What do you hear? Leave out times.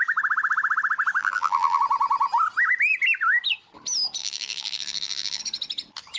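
White-rumped shama (murai batu) giving kretekan: long runs of rapid, evenly pulsed rattling notes, broken by harsh raspy bursts and short rising chips.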